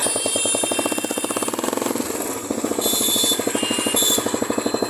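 Royal Enfield 350's single-cylinder four-stroke engine running with a rapid, even beat of firing pulses, easing off briefly around two seconds in and then picking up again.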